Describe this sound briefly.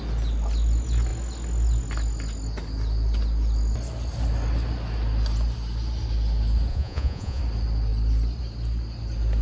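Insects calling.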